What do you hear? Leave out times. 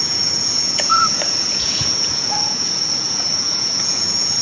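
Steady high-pitched insect drone.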